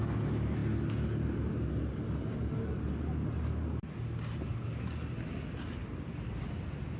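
Road traffic with a motor vehicle engine running steadily close by, a low even hum, with a brief drop-out about halfway through.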